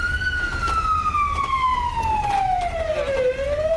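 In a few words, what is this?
siren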